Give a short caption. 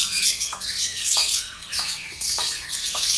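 Caged lovebirds singing: a loud, continuous, high-pitched chatter of rapid overlapping chirps and trills.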